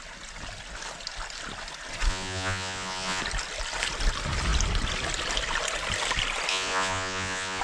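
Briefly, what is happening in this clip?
A small bush stream trickling, with footsteps and low thumps from the camera being carried down a steep track.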